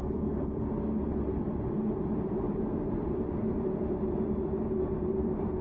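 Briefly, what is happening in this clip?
Interior running noise of a JR Central 313 series electric train's motor car (Toshiba IGBT VVVF drive): a steady rumble of wheels on rail with a constant motor hum at a steady speed.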